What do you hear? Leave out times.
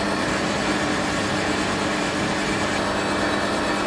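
SIP Hydroptic No. 6 jig borer face milling the top plate of a welded stand with an inserted-tooth face mill, taking a 0.2 mm pass.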